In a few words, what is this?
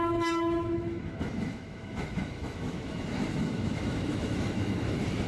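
electric train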